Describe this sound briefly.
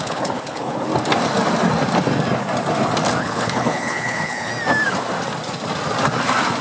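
MTT-136 rubber-tracked robotic carrier crawling over snow with towed sleds: a steady rumbling clatter of tracks and bumping sleds, with a few sharp knocks.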